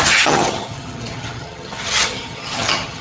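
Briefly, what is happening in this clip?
Rustling and scraping of flattened cardboard as a dog is held and handled on it, with a few light knocks and clicks.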